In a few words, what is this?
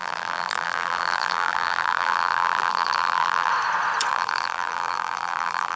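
cricket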